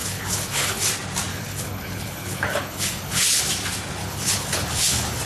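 A small bristle paintbrush sweeping dust off a rough, sanded cement surface: a run of quick, irregular, scratchy strokes.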